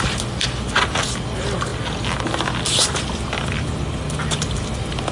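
Wet footsteps and scuffs of flip-flops on a wet concrete floor, squishing, with a few sharp clicks and a short rush of noise about three seconds in.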